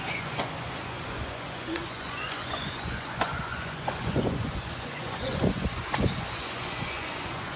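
Electric 2WD stock RC buggies racing on a clay off-road track: a steady mix of small-motor whine and tyre noise, with a few sharp clicks.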